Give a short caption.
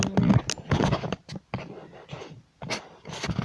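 Handling noise of a camera being carried and set down.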